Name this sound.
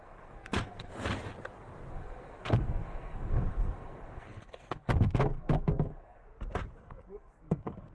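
cordless drill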